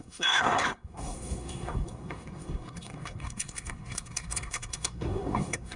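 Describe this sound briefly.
Wire whisk beating a thin almond butter sauce in a glass bowl, its wires clicking rapidly against the glass.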